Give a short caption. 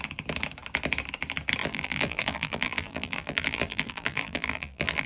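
Fast typing on a Keychron K2 mechanical keyboard, a dense run of key clicks broken by a few brief pauses. First the board is heard stock; later it is heard modded with Gateron Milky Yellow Pro switches, XDA keycaps, gasket mount, foam and tape mod.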